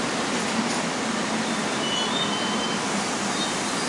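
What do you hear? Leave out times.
Long Island Rail Road M7 electric multiple-unit train rolling slowly alongside the platform as it arrives, a steady noise with a few faint, brief high squeals.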